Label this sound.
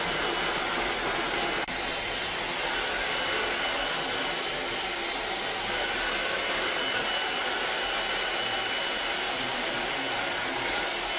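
hair dryer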